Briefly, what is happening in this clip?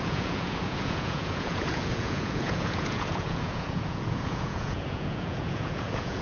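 Steady rushing noise of river current mixed with wind buffeting the microphone, with no distinct events.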